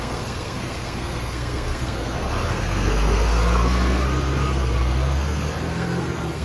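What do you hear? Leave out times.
Heavy rain pouring steadily onto the road and pavement, with the tyre hiss of passing traffic.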